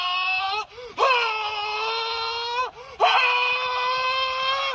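High-pitched, drawn-out screaming in a power-up yell. Each scream is held at one steady pitch for about two seconds, broken by brief pauses, with a new scream starting right at the end.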